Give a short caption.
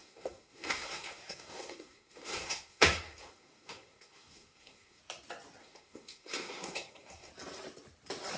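Fingerboard clattering on cardboard ramps: irregular sharp clicks and knocks as the little board's deck and wheels hit and land on the ramps and table, with light rolling and scraping between.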